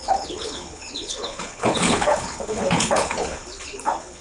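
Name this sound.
chicken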